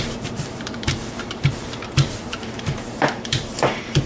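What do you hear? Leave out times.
Small handled rolling pin working dough on a floured glass stovetop: a run of irregular sharp clicks and knocks as the roller strikes and rattles against the glass.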